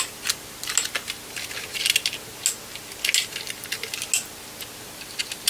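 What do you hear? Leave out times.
Irregular plastic clicks and taps as the old screen of an Oppo A54S phone is worked loose from its frame by hand.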